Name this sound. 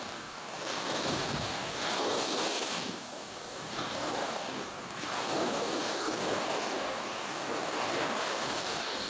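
waves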